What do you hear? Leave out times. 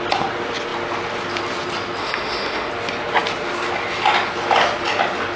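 Wet snow and drips ticking and tapping irregularly on a translucent plastic patio roof, over a steady faint hiss and low hum.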